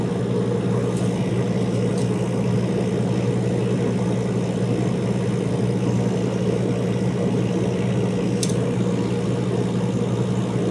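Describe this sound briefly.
Monport Reno Pro 45-watt CO2 laser engraver running with a steady hum.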